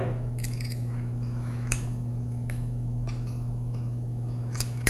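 A few faint metallic clicks from needle-nose pliers working spring hose clamps onto a rubber fuel line, over a steady low hum.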